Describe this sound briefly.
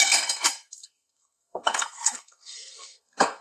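A metal spoon and chopsticks clinking and scraping against ceramic bowls and plates in a series of short clatters.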